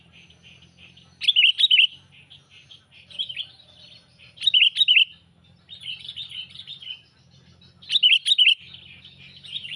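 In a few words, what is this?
bulbul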